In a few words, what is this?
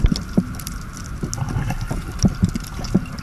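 speargun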